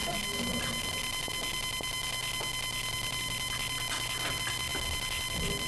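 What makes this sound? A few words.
room tone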